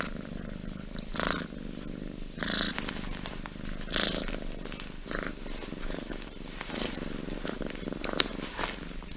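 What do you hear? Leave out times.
Domestic cat purring.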